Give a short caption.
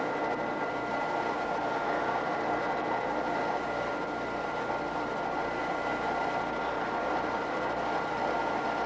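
A spindle gouge cutting a spinning padauk blank on a wood lathe.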